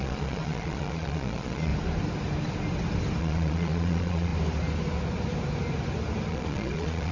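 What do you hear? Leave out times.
Inside a BCI Citirider city bus on the move: its Cummins ISB 6.7 six-cylinder diesel engine runs with a steady low drone under tyre and road noise. The drone swells and eases slightly now and then.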